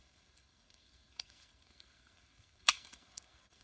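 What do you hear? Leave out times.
Batoning and chopping a stick with an ESEE Junglas machete.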